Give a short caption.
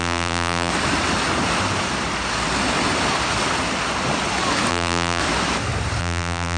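Churning, splashing water of a wave river.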